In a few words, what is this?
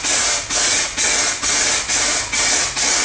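spray can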